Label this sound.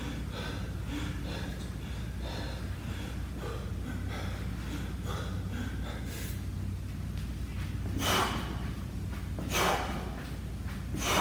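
breathing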